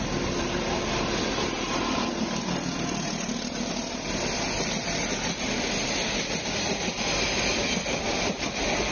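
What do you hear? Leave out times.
Diesel-hauled passenger train passing close by.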